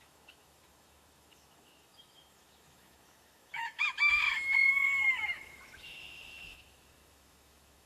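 A rooster crows once, starting about three and a half seconds in: a loud call of under two seconds that falls in pitch at the end. A fainter, higher call follows briefly, and a few faint bird chirps sound over quiet outdoor background.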